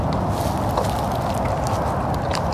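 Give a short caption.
A lion chewing and licking at a food scrap: small scattered clicks and crunches over a steady low outdoor rumble.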